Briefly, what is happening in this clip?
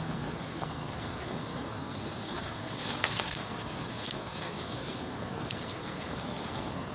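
A steady, high-pitched insect chorus.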